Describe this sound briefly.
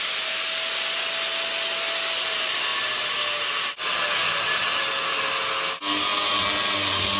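Angle grinder cutting into a steel plow part, a loud steady grinding hiss.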